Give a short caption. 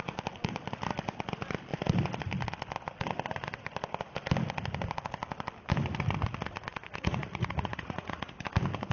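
Batteria alla sanseverese, a ground-laid chain of firecrackers, going off in a dense, unbroken rattle of cracks.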